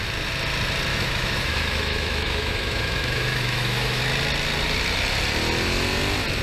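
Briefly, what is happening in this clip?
2012 Ducati Diavel's 1198 cc L-twin engine running at low, steady revs over a steady rushing of wind and road noise.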